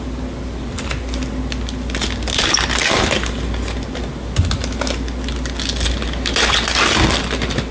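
Foil trading-card pack wrappers crinkling as they are torn open by hand, in two loud bursts about four seconds apart, with light ticks and rustles between them.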